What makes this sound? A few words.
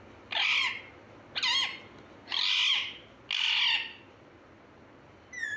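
parakeet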